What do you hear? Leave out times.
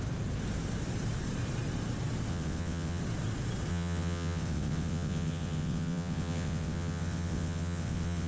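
Motorcycle engine and surrounding street traffic heard from a camera on the bike, a loud steady low rumble, with a few short vehicle horn toots.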